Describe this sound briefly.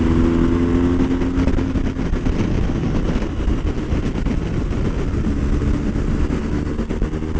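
BMW R1250 GS boxer-twin motorcycle engine under way, its note rising several times as the bike accelerates, over a heavy steady rush of wind noise.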